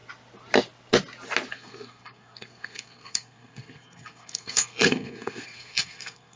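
Utility knife cutting and prying at the plastic wrapping of a CMOS battery pack, opening it to get at the CR2032 coin cell inside. It makes a series of sharp clicks and snaps, the loudest about five seconds in.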